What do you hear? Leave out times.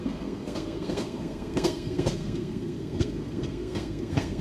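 Passenger train running at speed: the steady rumble of coach wheels on the rails, with groups of sharp clickety-clack as the wheels pass over the track.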